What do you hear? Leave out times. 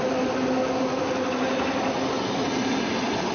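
ER9E electric multiple unit running past at speed, its wheels rumbling on the rails with a whine that slowly rises in pitch.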